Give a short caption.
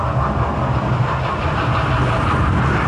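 A model railway train runs past close to the track.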